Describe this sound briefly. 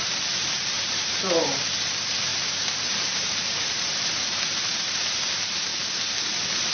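Smashed beef burger patties frying on a hot flat-top griddle: a steady sizzle.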